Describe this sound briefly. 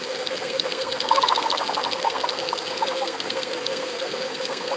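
Underwater sound picked up by a GoFish Cam towed through the water behind a lure.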